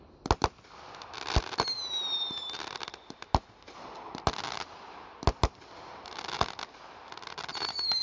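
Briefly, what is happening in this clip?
Consumer aerial fireworks going off one after another: about a dozen sharp bangs, some in quick pairs, with crackling hiss between them.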